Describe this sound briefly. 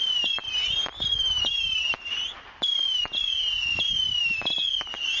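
Brothers Pyrotechnics Meteor Blitz missile cake firing a rapid stream of whistling missiles: a continuous warbling shriek that glides down and up over and over.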